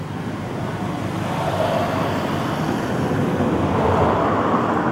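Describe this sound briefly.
A road vehicle passing by.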